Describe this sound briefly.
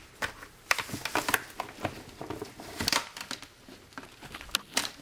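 Irregular rustling, crinkling and sharp plastic clicks from gloved hands working hoses and electrical connectors in a car's engine bay, with many quick knocks scattered throughout.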